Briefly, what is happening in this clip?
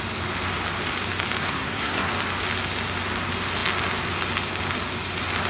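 Electric welding arc burning at 150 amps.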